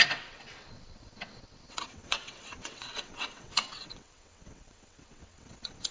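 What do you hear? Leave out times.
Scattered clicks and light knocks of metal parts being handled and lifted out of an old sheet-metal scale case.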